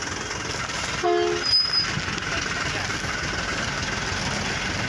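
Dump truck's diesel engine running as the truck rolls past, with a short horn blast about a second in and a brief high squeak just after.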